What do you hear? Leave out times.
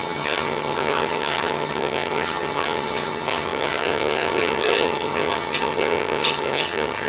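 Stainless steel ornament ball being unscrewed by hand from its bolt: irregular small metallic clicks and scrapes of the threads turning, over a steady faint hum.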